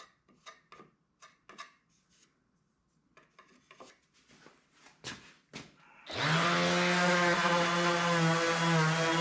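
A hand rasp scraping a hardwood board's handle in short, irregular strokes. About six seconds in, an electric power tool starts and runs loudly and steadily with a low hum, drowning out the strokes.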